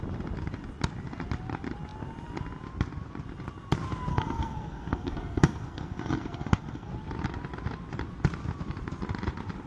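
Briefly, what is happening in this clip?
Aerial fireworks display: shells bursting one after another in a near-continuous run of sharp bangs and crackling.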